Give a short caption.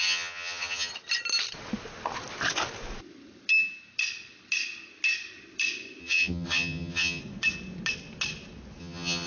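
Metal camping gear being handled in the snow.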